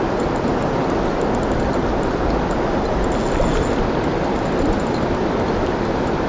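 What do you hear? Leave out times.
Steady rushing of river current flowing over rocks.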